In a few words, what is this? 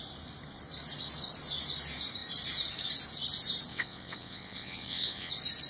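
white-eye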